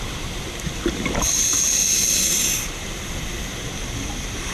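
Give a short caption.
Scuba regulator breathing heard underwater.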